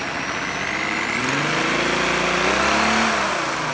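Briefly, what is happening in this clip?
Electric drill running at low speed, its bit cutting into a hardened steel Allen bolt. The motor's whine rises and falls as the trigger is eased and squeezed.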